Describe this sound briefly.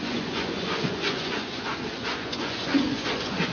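A detection dog panting steadily as it searches, with scattered light clicks.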